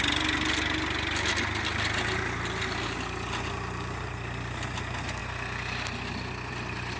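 Swaraj tractor's diesel engine running steadily while it pulls a laser land leveller through loose soil, growing slightly fainter as it moves off.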